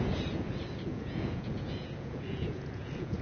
Wind, birds, machine and a metallic ringing in Paljassaare White Tower
This is a stereo setup with UsiPro microphones plus a Geofon attached to a metal nail in a fence. So 3 channels.
Location is called Paljassaare White Tower in google maps.
It is late winter. There is a lot of wind. You can hear the birds that nest in this place and some heavy machinery turning around the soil. I have no idea why they do this. You can also hear a metallic ringing from a loose piece of metal in a nearby powerline post.
Recorded on a MixPre6.
geofon, wind